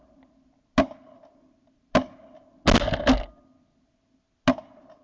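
A volley of shotgun shots from hunters firing at incoming ducks: about five blasts at uneven intervals, two of them close together near the middle, each followed by a short echo.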